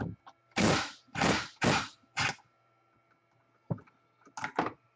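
Impact wrench hammering on a 9/16-inch socket in four short bursts, then two brief blips near the end, breaking loose a bolt on a Milwaukee portable band saw.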